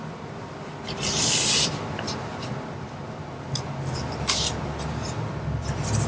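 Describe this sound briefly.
Stiff paper index cards being handled and sorted on a wooden table.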